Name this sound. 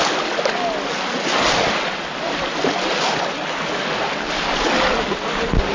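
water splashing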